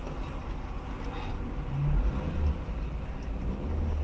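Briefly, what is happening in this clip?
Steady low rumble of engine and road noise inside a car in city traffic, picked up by a dashcam.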